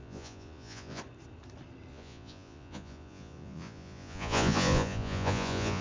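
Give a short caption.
Foam packing peanuts and plastic packaging rustling and crackling as hands dig through a shipping box.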